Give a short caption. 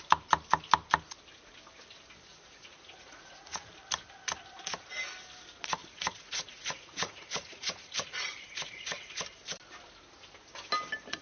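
Cleaver chopping on a thick wooden chopping block, mincing garlic, ginger and shallots.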